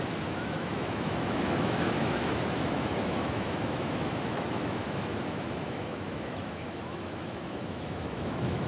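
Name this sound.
ocean waves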